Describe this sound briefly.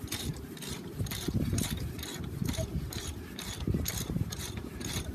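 Socket ratchet wrench clicking in irregular runs as it is swung back and forth, loosening the fastener that holds the pin at the rod end of a Cat D3 bulldozer's hydraulic cylinder, with low knocks of metal handling.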